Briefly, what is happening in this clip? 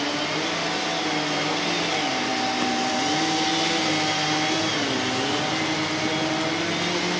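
Engines of tree-felling machinery, a hydraulic excavator with a felling head and chainsaws, running without a break. Their pitch keeps wavering up and down as they rev and ease off.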